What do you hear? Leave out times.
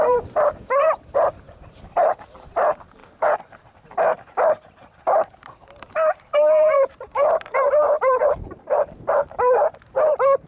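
Beagles giving tongue as they work a rabbit's scent line.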